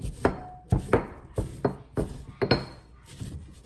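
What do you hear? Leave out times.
Granite mortar and pestle pounding dried red chili flakes.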